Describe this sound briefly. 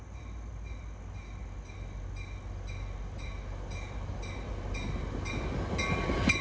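Commuter train horn sounding the grade-crossing signal, two long blasts, a short one and a long one, each a chord of several notes.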